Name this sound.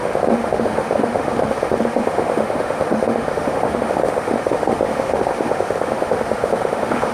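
boiling water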